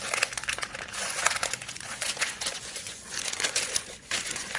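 Baking paper crinkling and rustling as it is pulled open and peeled back from a freshly baked cake, a continuous run of irregular crackles.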